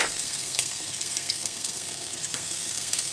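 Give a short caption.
Melted butter sizzling steadily in a hot cast-iron skillet as freshly pressed garlic drops in, with a few light clicks from the metal garlic press.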